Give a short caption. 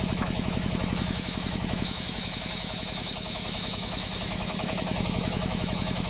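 Homemade table circular saw ripping a teak board lengthwise, its big blade cutting under load throughout. The sound shifts back and forth several times between a high hissing cut and a slightly louder, deeper drone as the board is pushed through.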